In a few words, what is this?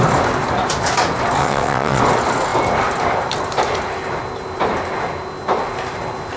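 train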